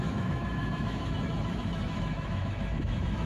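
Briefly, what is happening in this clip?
Swamp buggy's engine running under load with a steady high whine while it hauls itself out of bog mud on a taut winch cable.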